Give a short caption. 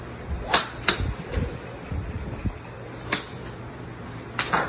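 Golf balls being struck at a driving range: several sharp cracks over a steady background hum.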